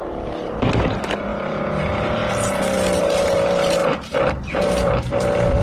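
Battery-powered Mobi V-17 portable pressure washer switched on with a click about a second in. Its pump motor then hums steadily and the water jet hisses. The hum dips briefly a few times in the second half.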